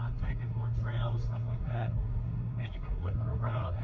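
Steady low drone of a car's engine and exhaust heard from inside the cabin while cruising; the exhaust has had its mufflers removed.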